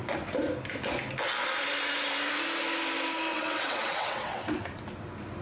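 Electric blender running for about three seconds, blending scrambled eggs, cocoa powder, honey and milk into a thick mousse. A few knocks come first, then the motor starts about one and a half seconds in and stops near the end.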